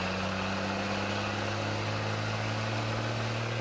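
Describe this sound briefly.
An M109A3 self-propelled howitzer's Detroit Diesel 8V71T two-stroke V8 diesel pulls hard under acceleration, heard from the driver's seat.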